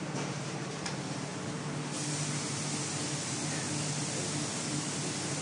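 Hand-held flock applicator loaded with red flock powder, working with a steady machine hum. A high hiss comes in about two seconds in and stops near the end.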